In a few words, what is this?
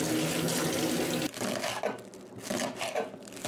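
knife chopping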